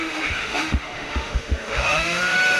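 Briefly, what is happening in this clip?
Race-tuned 115cc single-cylinder motorcycle engine at speed, heard from on the bike, revving high and rising through the gears.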